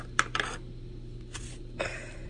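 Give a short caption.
Small plastic Littlest Pet Shop figurines clicking and tapping against a tabletop as they are handled and set down: a few scattered knocks.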